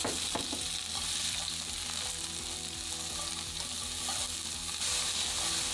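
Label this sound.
frying food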